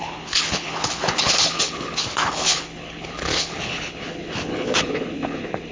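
German Shepherd and ginger kitten playing on a hardwood floor: irregular taps, clicks and scuffs of paws and claws on the wood, with the dog sniffing close by.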